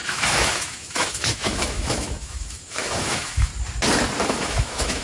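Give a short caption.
Machete slashing through undergrowth.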